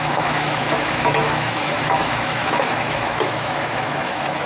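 Beef pieces sizzling in bubbling pan juices as a wooden spatula stirs them, with about five sharp clicks and scrapes of the spatula against the frying pan.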